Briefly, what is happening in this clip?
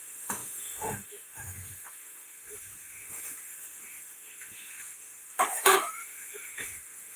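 Chicken and onions sizzling as they fry in a pan, stirred with a metal spatula (khunti) that scrapes and knocks against the pan.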